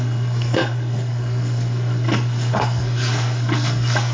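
A few short, sharp sounds from a person's throat or nose, the loudest about half a second in, then fainter ones near the middle and toward the end, over a steady low hum.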